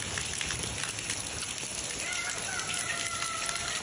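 Light rain falling on wet pavement and puddles, a steady hiss, with faint distant voices calling out in the middle.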